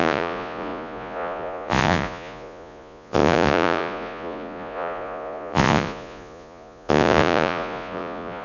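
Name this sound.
roman candle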